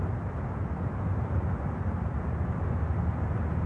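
Steady low rumble of car engine and road noise in city traffic.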